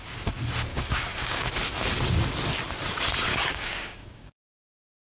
Rummaging in a pocket
Rummaging through a pocket and pulling out a folded piece of paper.
Recorded with AT2035.